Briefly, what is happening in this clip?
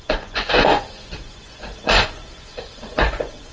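Lathe change gears being set down in a toolbox: scattered knocks and clinks.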